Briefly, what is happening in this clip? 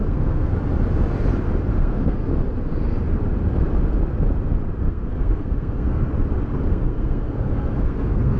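A Kawasaki Versys 650's parallel-twin engine running steadily as the motorcycle is ridden at road speed, heard from the bike itself.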